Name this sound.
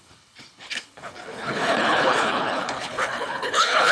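audience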